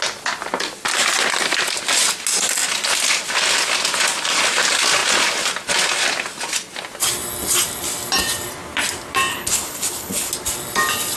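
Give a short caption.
A plastic bag of dried anchovies crinkling and rustling as it is handled.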